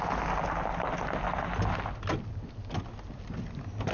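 Chevrolet van's engine running with a low hum, then sharp clicks of the driver's door latch as the door is opened, the clearest about two seconds in.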